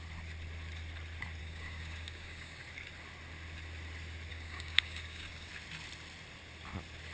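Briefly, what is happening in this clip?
Surfski hull running in the foaming wake of a dredger, with continuous rushing, churning water under a steady low rumble, and scattered short splashes and knocks from paddle strokes.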